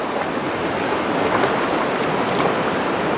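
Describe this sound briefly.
Fast mountain river rapids rushing steadily over rocks, with a few faint clicks.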